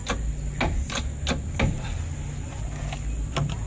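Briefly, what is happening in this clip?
Lug wrench working the wheel nuts of a car's alloy wheel.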